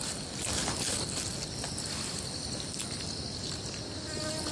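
Two brief rustles of a plastic food bag being handled, about half a second and a second in, over a faint steady high insect drone.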